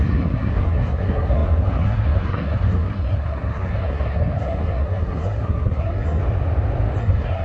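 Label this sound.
jet airliner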